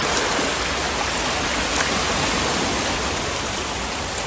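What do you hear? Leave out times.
Harbour ambience at night.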